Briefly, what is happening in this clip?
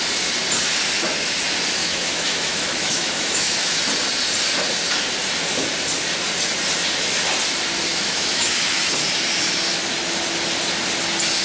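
Automatic cartoning machine running continuously.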